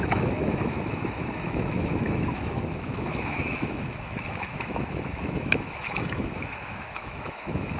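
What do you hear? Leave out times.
Water sloshing and lapping right against a microphone riding at the water's surface, with heavy low rumbling buffeting that rises and falls unevenly.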